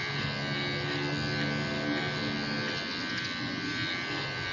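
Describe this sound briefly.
Handheld electric hair clipper running with a steady buzz while being passed through hair on the head.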